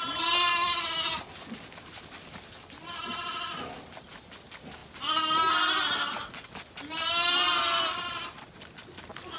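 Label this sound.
lamb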